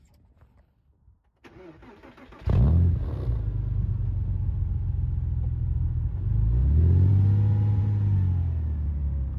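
Porsche 986 Boxster S's 3.2-litre flat-six being started: the starter cranks for about a second, then the engine catches with a loud flare and settles to a steady idle. About halfway through, a single rev rises and falls, and near the end the idle climbs a little.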